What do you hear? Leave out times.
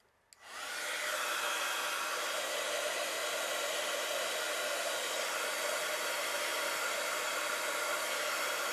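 Handheld craft heat gun blowing with a steady whir and a faint hum.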